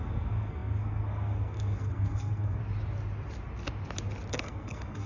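A deck of tarot cards being shuffled by hand: quick papery flicks that begin about one and a half seconds in and come thick and fast near the end, over a steady low rumble.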